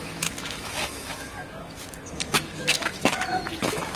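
A series of scattered sharp clicks and taps, as a glass marble is thrown and lands and skips on bare concrete. Faint voices sound in the background.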